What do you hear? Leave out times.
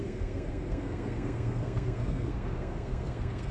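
Car driving on a highway, heard from inside the cabin: a steady low rumble of engine and tyres.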